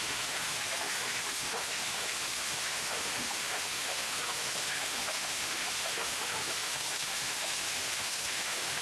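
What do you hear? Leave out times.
Heavy hail and rain falling, a steady dense rush with many small hailstone hits mixed in.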